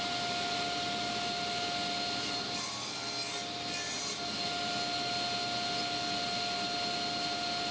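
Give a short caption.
Table saw running with a steady whine, its blade cutting grooves in a board that is fed across it on a crosscut sled.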